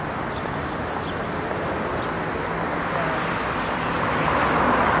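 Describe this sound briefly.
City traffic noise: a steady hiss of passing cars with a low hum.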